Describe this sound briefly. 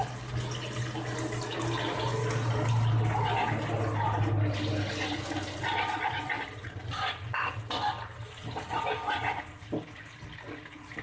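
A metal fork clinks and scrapes repeatedly against a wok while garlic, dried anchovies and shrimp paste fry in hot oil, with a steady sizzle underneath.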